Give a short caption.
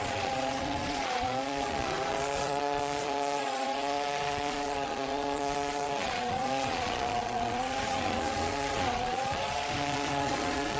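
Black Max two-stroke gas string trimmer running at high throttle. Its engine pitch dips briefly and recovers several times as the line cuts into tall grass.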